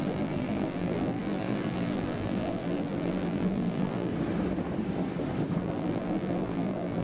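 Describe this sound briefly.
WD Austerity 2-8-0 steam locomotive No 90733 and its coaches rolling in and past along the platform: a steady noise of wheels on rails.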